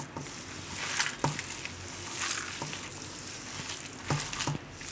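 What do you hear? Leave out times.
Hands squeezing and mixing a wet mixture of grated bottle gourd and gram flour in a stainless steel bowl: a continuous wet, squelching rustle with scattered light knocks and ticks against the bowl.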